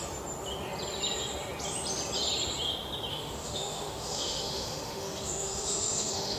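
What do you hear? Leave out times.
Outdoor ambience of many small birds chirping and trilling without pause, over a faint steady hum.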